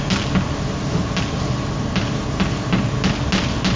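Chalk tapping on a blackboard as words are written: a string of sharp, irregular taps.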